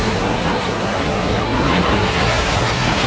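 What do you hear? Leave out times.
Ocean surf washing along the shore, with wind buffeting the microphone: a steady, loud rush of noise.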